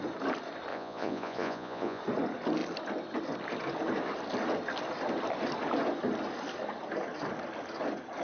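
Water lapping and splashing against the hull of a small river boat as it moves along: a steady wash of water with many small, irregular splashes.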